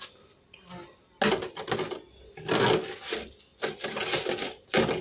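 Thin clear plastic food container crinkling and clacking in several irregular bursts as pastry triangles are pushed into it by hand, with papery rustling from the pastry.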